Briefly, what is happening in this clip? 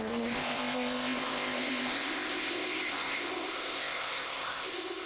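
Fury kit racing car's engine heard from the open cockpit, pulling hard down a straight, rising steadily in pitch.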